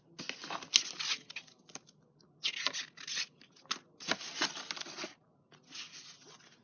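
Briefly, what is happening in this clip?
Ocarina packaging being torn open and crinkled by hand in irregular bursts.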